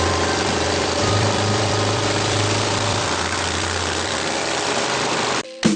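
Motorcycle engine running at road speed under heavy wind rush. The engine note steps up about a second in and drops back about two seconds later. The sound cuts off abruptly near the end.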